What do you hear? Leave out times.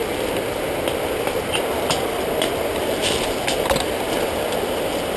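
Movement along a dirt and rocky forest trail: a steady rustling hiss with scattered sharp clicks and knocks from footsteps and handling.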